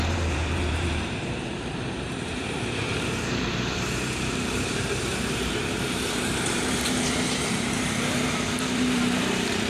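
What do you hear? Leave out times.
Roadside traffic: vehicle engines running steadily.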